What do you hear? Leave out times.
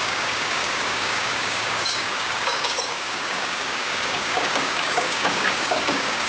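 Steady rain falling, an even hiss throughout.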